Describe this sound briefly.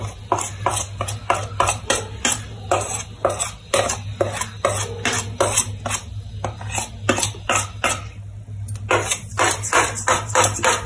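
Metal spoon tapping and scraping against a plate as powdered spices are pushed off it into a steel bowl of chicken.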